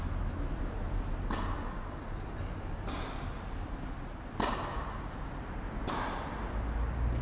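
Tennis balls struck by rackets in a rally on an indoor court: a sharp pop about every second and a half, each ringing briefly in the hall, over a steady low hum.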